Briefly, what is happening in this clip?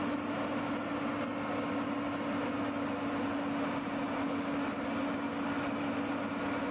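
Pulling tractor's engine running flat out at a steady, unchanging pitch, loud and continuous with no let-up.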